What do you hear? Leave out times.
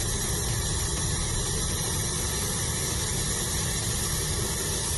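Steady rushing hiss of a military transport aircraft's turbine running on the ground.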